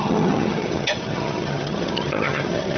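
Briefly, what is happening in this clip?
A crepe topped with egg sizzles steadily on a hot round crepe griddle.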